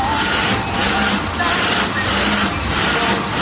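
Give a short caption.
6090 UV flatbed printer running.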